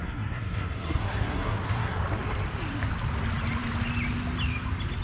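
Steady outdoor rumble and hiss, with a few faint bird chirps near the end.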